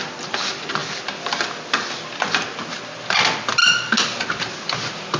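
Footsteps going down a wooden spiral staircase, irregular knocks about two a second, with one short squeak about three and a half seconds in.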